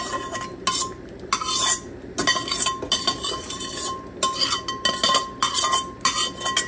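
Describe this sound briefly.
Metal utensil stirring food in a cooking pot, scraping and clinking against the pot, over a steady sizzle.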